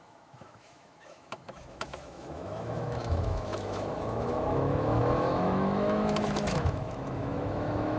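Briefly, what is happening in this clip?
Volkswagen Golf engine accelerating hard from a standstill, heard from inside the cabin.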